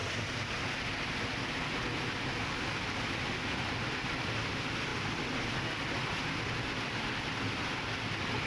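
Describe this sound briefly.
Small waterfall pouring into a rocky pool: a loud, steady rush of churning water.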